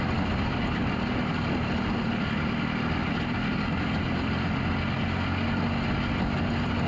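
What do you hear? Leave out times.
Restricted box stock micro sprint car's engine running hard under racing load, heard from on board. It runs continuously, its pitch rising and falling a little as the car goes around the oval.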